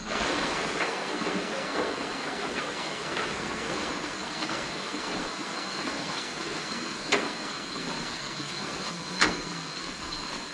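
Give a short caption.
Tropical rainforest ambience.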